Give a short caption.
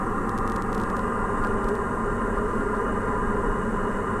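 Engine and propeller of a 2013 Diamond DA40 NG, an Austro AE300 turbo-diesel, droning steadily in flight, heard inside the cabin.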